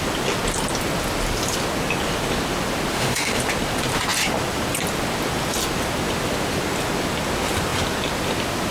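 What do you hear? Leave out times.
Plastic fork and knife cutting and scraping food in a polystyrene takeaway box.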